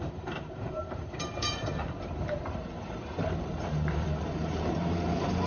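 London Transport 1930 EMB/English Electric double-deck tram running past at close range, its motors humming and its wheels clicking on the rails. It grows louder from about three seconds in as it draws alongside, and there is a brief high metallic sound about a second in.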